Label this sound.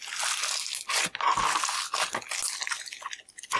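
slime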